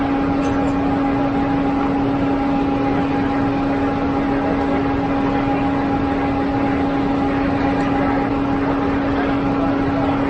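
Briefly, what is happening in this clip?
Concrete pump truck's engine running at a steady speed: a constant drone with a strong low hum that does not change.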